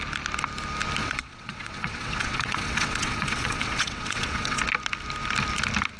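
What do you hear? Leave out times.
Dense, rapid clicking of heavy rain and trail spray striking a helmet-mounted camera, over the steady running of an ATV engine under way on the trail.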